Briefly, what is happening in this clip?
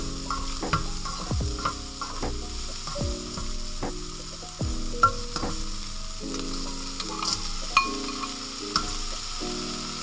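Diced Spam, carrots and peas sizzling in a hot wok while being stir-fried, the slotted spatula scraping and knocking against the pan in frequent sharp clicks.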